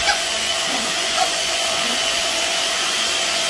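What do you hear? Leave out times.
Deerma DX700 stick vacuum cleaner running steadily.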